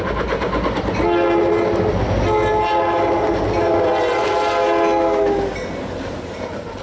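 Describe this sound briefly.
EMD GP40-2 diesel locomotives running light at speed, with engine rumble and wheels clattering over the rails. The lead unit's multi-note air horn sounds a short blast.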